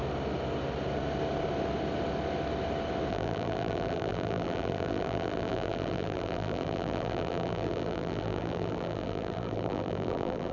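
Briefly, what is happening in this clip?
Single-engine light airplane's piston engine and propeller running steadily, heard from inside the cockpit.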